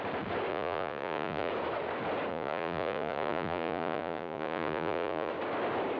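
Dense, sustained gunfire from many rifles, the shots running together into a steady din without a break.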